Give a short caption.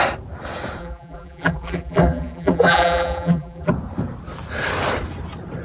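Old starter motor from a 2011 Jeep Grand Cherokee being handled and worked around the engine block and mounting bracket: scattered metallic clicks and knocks, coming in clusters, with a few short soft noisy bursts between them.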